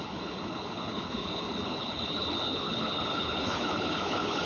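London Northwestern Class 350 Desiro electric train running past along the platform: wheels on rail with an electric traction whine. The whine rises in pitch and the sound grows steadily louder as the train picks up speed.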